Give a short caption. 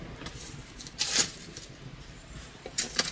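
Wood campfire crackling.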